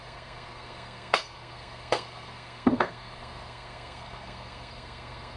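A few sharp knocks about a second apart, the last a quick double, from a small steel shingling hatchet head and its wooden handle being knocked together while the head is test-fitted onto the handle. A steady low hum runs underneath.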